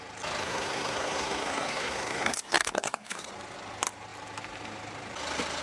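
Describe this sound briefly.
Car tyre rolling over plastic toys and crushing them: several quick runs of sharp cracks and crunches as the plastic breaks, over the steady idle of the car's engine.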